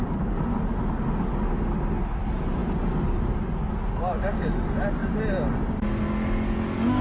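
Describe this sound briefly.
Lamborghini Gallardo's V10 engine heard from inside the cabin as the car is driven. The engine climbs in pitch and drops back several times as it accelerates and shifts through the gears.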